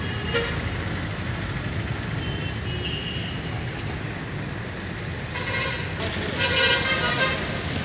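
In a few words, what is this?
car horn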